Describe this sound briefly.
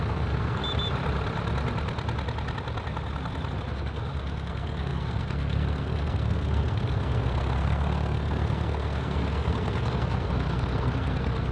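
Zetor diesel tractor engines running at low revs close by as the tractors move slowly past in line.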